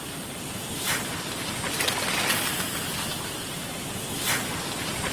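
A Strandbeest made of plastic electrical tubing walking over sand in the wind: a steady rushing hiss with about five sharp clacks at uneven intervals.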